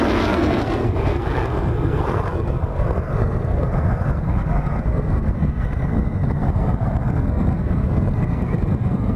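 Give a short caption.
F-16 fighter jets' engines rumbling loudly as the jets take off and climb away.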